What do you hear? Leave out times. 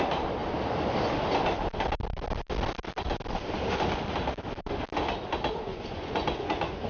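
Norfolk Southern freight train of autorack cars and covered hoppers rolling past close by: a steady rumble of steel wheels on rail with a continual clickety-clack of wheels crossing rail joints.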